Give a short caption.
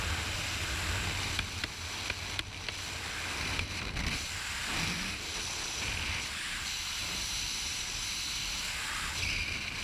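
Skydiving freefall wind rushing and buffeting hard over a head-mounted camera's microphone, steady and loud.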